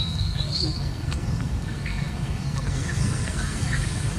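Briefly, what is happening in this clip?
Outdoor background.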